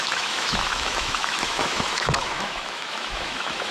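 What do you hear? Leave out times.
Rain falling on a canal, a steady hiss of drops on the water with a few sharp ticks now and then.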